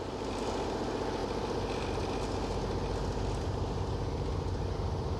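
Small ferry boat's inboard engine running steadily under way, a fast even throb, with a steady hiss of water and wind over it.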